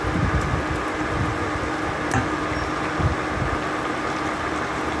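Steady hum and hiss of an induction cooker running under a stainless pot of simmering pork stew, with one sharp click about two and a half seconds in.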